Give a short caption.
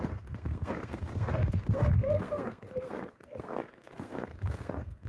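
Footsteps crunching through deep snow at a walk.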